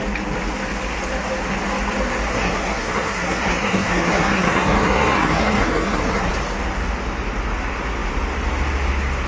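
Cistern flush of a Kimware squat toilet with a twisted pipe: a steady rush of water, swelling about three and a half to five and a half seconds in, then easing. The flush sounds less powerful than one through a straight pipe.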